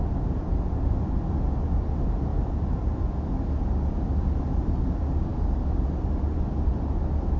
above Jezeří castle, Sunday afternoon, constant drone coming from the huge open cast mine (Sony PCM D50, Primo EM172)